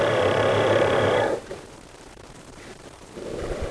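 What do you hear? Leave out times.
Electric drive motor of a radio-controlled model submarine, heard from inside the hull as a loud whine with a low pulsing hum.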